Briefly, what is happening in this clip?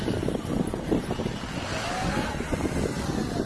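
Yamaha XJR1300's inline-four engine revving up and down as the motorcycle is ridden through tight turns around cones.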